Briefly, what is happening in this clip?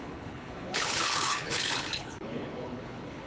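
Assembly-line handling noises: a few light clicks and knocks from work on the engine.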